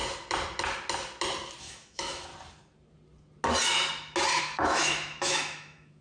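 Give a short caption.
Large kitchen knife blade scraping and pressing a garlic clove into a paste on a wooden cutting board.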